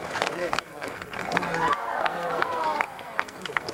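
Indistinct talking, with scattered sharp clicks throughout.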